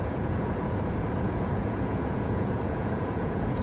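Steady hum of a car's interior: even background noise with no distinct events.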